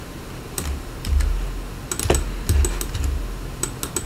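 Irregular clicks of a computer keyboard and mouse as keys and mouse buttons are pressed, some coming in quick clusters.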